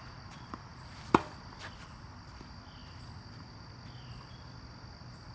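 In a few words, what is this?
tennis racket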